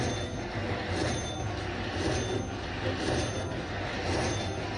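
Bao Zhu Zhao Fu poker machine counting up a bonus-feature win, its tally sound running over a steady low rumbling din.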